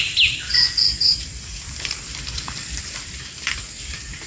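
A bird calling: the last of a quick run of falling whistled notes, then three short high notes about a second in. After that there is only quiet forest background with a few faint clicks.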